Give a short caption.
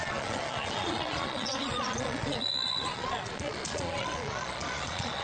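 Volleyball hall ambience: thuds of volleyballs being hit and bouncing over a steady babble of many voices, with short high squeaks scattered through.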